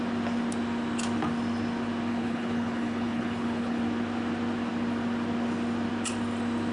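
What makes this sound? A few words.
electropolishing brush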